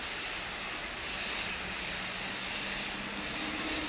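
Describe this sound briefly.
Steady street traffic noise, with a low rumble of motor vehicles underneath.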